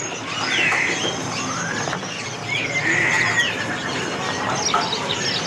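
Many caged birds chirping and calling over one another: short whistles that glide up and down, with squeaky calls in between.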